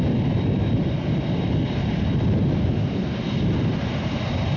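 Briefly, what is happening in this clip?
Airliner passing close by with its engines running loud and steady.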